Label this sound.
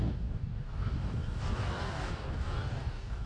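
skiing wind noise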